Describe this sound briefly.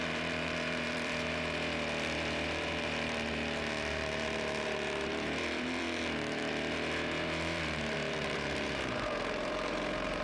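Racing vehicle's engine running hard, heard close up from onboard.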